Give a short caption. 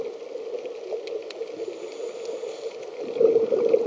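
Scuba regulator breathing heard underwater through the camera housing.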